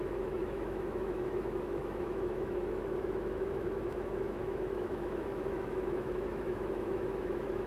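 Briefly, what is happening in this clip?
BMW 7 Series E66 engine idling steadily with the air conditioning running on high, a constant hum that does not change.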